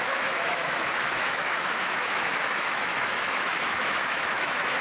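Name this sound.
applause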